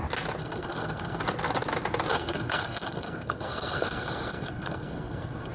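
Hands handling a cardboard bento box and its plastic packaging: a run of small, irregular clicks and crackles, then a brief rustle about two-thirds of the way through.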